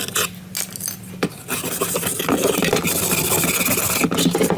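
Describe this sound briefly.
Steel wire brush scrubbing flaking rust off a small metal part of an old staple gun.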